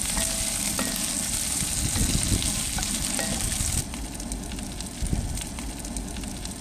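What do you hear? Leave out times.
Mixed vegetables sizzling as they sauté in a cast-iron pot, with a wooden spoon stirring and scraping through them in small clicks. The sizzle shifts abruptly a few times.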